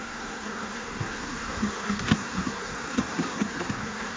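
Honeybees buzzing around an opened hive: many short buzzes of single bees close by over a steady hum, with a few light knocks.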